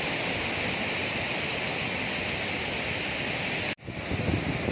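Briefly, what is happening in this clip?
Swollen river in flood, its muddy water rushing and churning in a steady, loud rush.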